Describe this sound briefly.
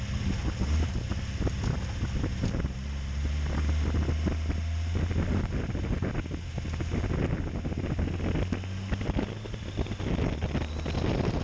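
VAZ 2107 Lada's four-cylinder engine running under way with heavy wind noise on the microphone.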